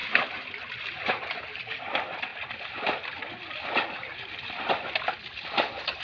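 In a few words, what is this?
water splashing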